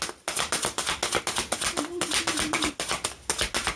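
Oracle cards shuffled by hand: a rapid run of soft card clicks, pausing briefly near the start and again about three seconds in.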